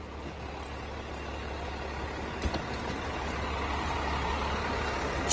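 FDNY fire engine's diesel idling steadily, getting louder as it comes closer, with a sharp click partway through and a short burst of noise near the end.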